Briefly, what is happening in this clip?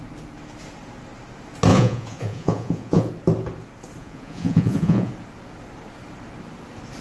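Irregular knocks and clunks of a mixing bowl, wooden spatula and baking pans being handled as cake batter is put into the pans. There are about a dozen hits, a few of them sharp and loud.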